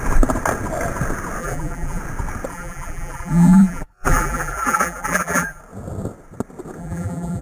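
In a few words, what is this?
shotgun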